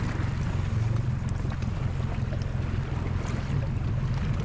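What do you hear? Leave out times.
Outboard motor of a Zodiac inflatable boat running steadily under way, with wind buffeting the microphone and water rushing past the hull.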